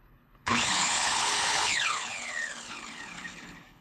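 A Ryobi 10-amp, 7-1/4-inch sliding compound miter saw is switched on by its trigger and runs free at full speed with a loud whine. After about a second the trigger is released and the motor and blade wind down, the whine falling steadily in pitch as it fades.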